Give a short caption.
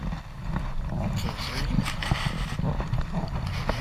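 Wind buffeting the camera's microphone in an uneven low rumble, with scattered splashes and knocks from kayak paddle strokes in the water.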